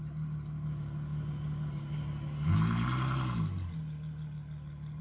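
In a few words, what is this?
car engine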